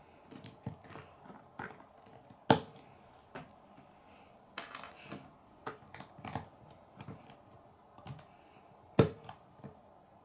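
Plastic Lego pieces clicking and tapping as they are handled and pressed onto a build on a wooden tabletop: a scatter of light clicks, with two sharper, louder clicks.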